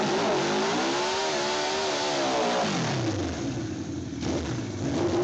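Suzuki GSX1100SZ Katana's inline-four engine, loud, revving up and back down: the pitch climbs for about two seconds and then falls away, settling lower, and picks up again near the end.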